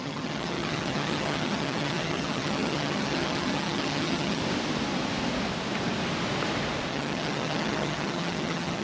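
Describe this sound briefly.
River rapids.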